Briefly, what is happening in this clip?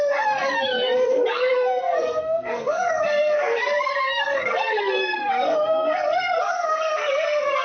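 Several Siberian huskies howling together: long wavering howls that slide down in pitch.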